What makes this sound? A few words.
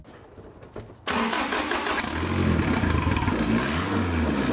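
truck engine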